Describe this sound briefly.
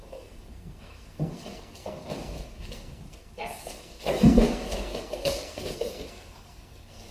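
A dog moving about on a carpeted floor, with scattered soft knocks from its feet and the bowl, and a quiet voice now and then.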